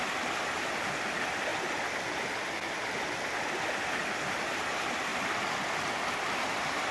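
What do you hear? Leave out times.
Shallow mountain stream rushing and babbling over boulders in small rapids, a steady, even water sound.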